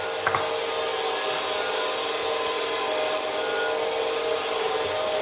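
Stand mixer motor running steadily, its dough hook slowly kneading yeast dough, with a low whine of a few held tones. Two light knocks, about half a second in and just before the end, the second the sharpest sound.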